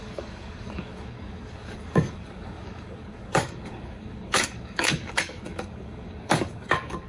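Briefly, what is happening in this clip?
Hatchet chopping kindling on a wooden chopping block.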